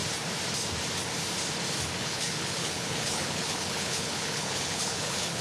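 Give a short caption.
Steady machinery noise of a coal-loading plant, with conveyor belts running and the hiss of a water hose spraying the coal, over a steady hum.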